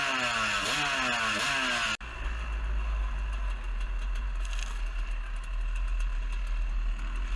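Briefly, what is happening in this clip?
Off-road motorcycle engine revving in repeated bursts.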